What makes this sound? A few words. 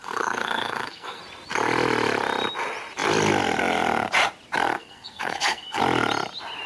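gorilla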